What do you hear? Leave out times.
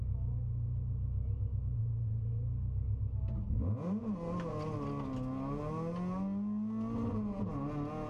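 Subaru WRX rally car's turbocharged flat-four engine idling with a steady low rumble at the stage start line.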